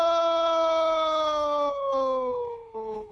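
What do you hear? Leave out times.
A Brazilian TV commentator's drawn-out "goooool" shout announcing a goal.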